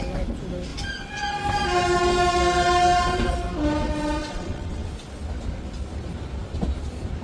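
Indian Railways train horn sounding for about three seconds, its note stepping slightly lower near the end. Under it runs the steady low rumble and rail clatter of the moving train.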